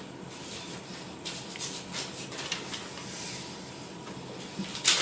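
Paper cutouts being slid and handled on a stack of drawings: faint rustles and light taps over a steady low hum, with a louder brief rustle about five seconds in.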